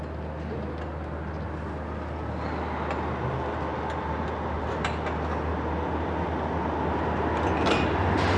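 Cat 374F long-reach demolition excavator's Cat C15 diesel engine running with a steady low hum, growing louder as the machine works, with scattered sharp cracks and knocks of concrete breaking. The loudest crack comes a little past the middle, and the noise thickens near the end.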